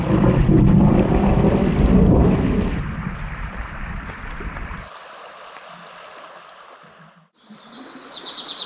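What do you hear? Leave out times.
Thunder rolling over steady rain.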